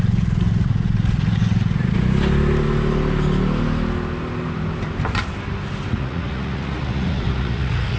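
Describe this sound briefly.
A motor vehicle's engine running close by.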